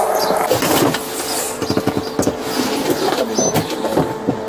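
Scattered knocks, clunks and rustling as a person climbs into the hard molded-plastic rear seat of a police cruiser, over a steady hum.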